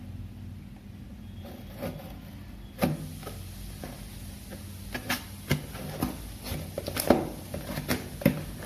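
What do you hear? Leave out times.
A paperboard product box being cut open with scissors and handled, its flaps pulled open: irregular clicks, taps and rustles, over a steady low hum.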